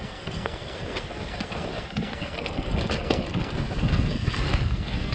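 Mountain bike rolling fast down a dirt trail: tyre and trail noise under heavy wind buffeting on the microphone, with many small clicks and rattles from the bike, getting louder in the second half.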